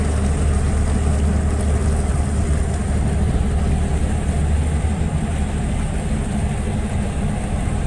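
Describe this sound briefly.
Large motor ship's engines running with a steady low drone as the vessel passes close by.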